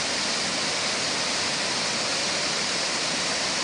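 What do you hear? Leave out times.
Multi-tiered waterfall pouring over rock ledges into a pool: a loud, steady rush of falling water.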